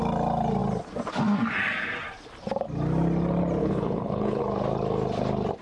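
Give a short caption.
African elephants giving low greeting rumbles.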